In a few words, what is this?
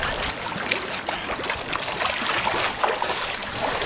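water splashing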